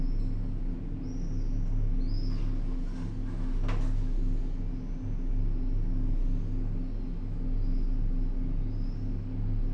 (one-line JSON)
{"title": "El Barri Gòtic, Barcelona, Spain - Airco Resonance", "date": "2000-08-13 14:05:00", "description": "Airconditioning from the Ajuntamento resounding in courtyard. Swallows.\nTelinga stereo mic without reflector", "latitude": "41.38", "longitude": "2.18", "altitude": "30", "timezone": "Europe/Madrid"}